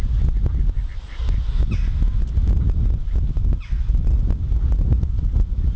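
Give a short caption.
Gusty low rumble of wind on the microphone, with a few short calls from water birds scattered through it.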